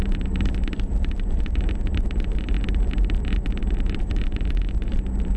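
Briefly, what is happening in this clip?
Car engine and road rumble heard from inside the cabin while driving, a steady heavy low rumble with the engine note rising and falling as the car slows and pulls on.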